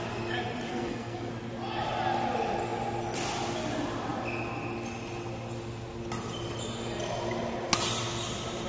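Background sound of a busy indoor badminton hall: distant voices from other courts over a steady hum, with a few sharp racket-on-shuttlecock hits, the loudest a single crack about seven and a half seconds in.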